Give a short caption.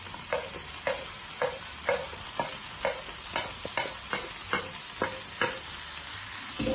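Chopped spinach, onions and carrots sizzling in oil in a frying pan while being stirred with a wooden spatula.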